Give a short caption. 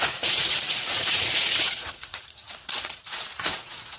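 Irregular sharp knocks and cracks, some ringing briefly, with longer stretches of rustling between them.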